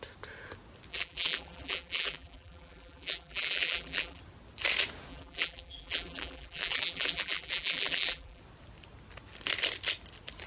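Plastic 3x3 speedcube being turned fast by hand: bursts of rapid clicking and clacking as the layers snap round, with short pauses between turn sequences.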